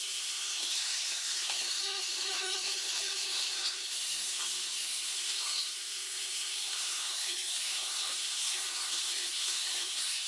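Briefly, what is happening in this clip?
Electric angle grinder with an abrasive disc working on stainless steel: a steady high motor whine that dips slightly in pitch as the disc bears on the metal, over the hiss of abrasive on steel.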